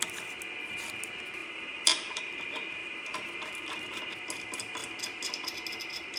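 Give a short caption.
Light clicks and taps of metal parts being handled.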